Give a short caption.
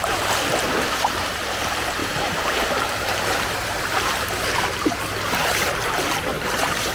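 Shallow, calm seawater sloshing and splashing in irregular short spurts as someone wades through it, over a low steady wind rumble.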